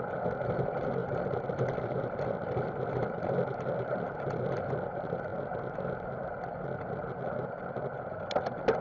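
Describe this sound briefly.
Riding noise picked up by a camera on a mountain bike on a loose gravel track: tyres rolling over gravel mixed with wind, a steady rushing noise.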